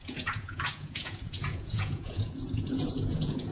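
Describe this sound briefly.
Water running from a gooseneck tap into a stainless-steel scrub sink, splashing unevenly as hands and forearms are worked under the stream, with a couple of quieter stretches.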